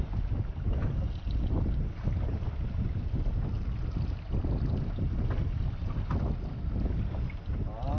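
Wind rumbling on the microphone aboard an open boat at sea, a steady low buffeting.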